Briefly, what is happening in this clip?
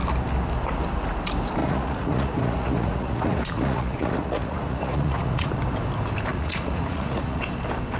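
Close-miked mouth sounds of a person eating grilled pork neck and raw vegetables: chewing, biting and wet lip-smacks.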